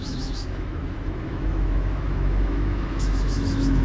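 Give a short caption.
Outdoor street ambience: a steady low rumble.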